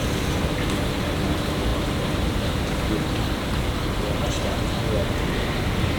Berlin: Vermessungspunkt Maybachufer / Bürknerstraße - Klangvermessung Kreuzkölln ::: 22.08.2012 ::: 02:41